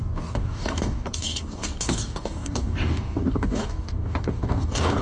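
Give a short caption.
A ceiling fan being taken apart by hand: frequent clinks, clicks and knocks of its metal parts and wooden blades against the motor housing, over a steady low hum.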